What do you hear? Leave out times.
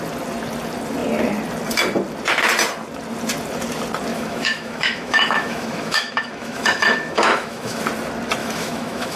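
A cooking utensil clinking and scraping against a frying pan as sliced onion and lemon are stirred into the simmering pork chops.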